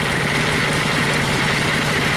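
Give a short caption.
Sawmill bandsaw running with the steady drone of its drive engine.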